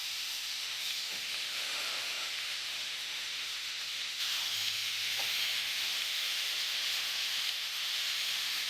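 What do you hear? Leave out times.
Steaks sizzling steadily in hot butter in a stainless steel skillet as they are turned over with a spatula.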